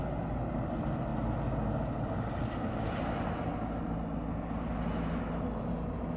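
Steady rushing road and wind noise of a car driving, over a low engine hum. Near the end it cuts out abruptly for a split second, then comes back louder.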